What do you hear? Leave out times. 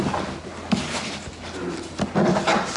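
A large cardboard gift box being set down and handled on a countertop.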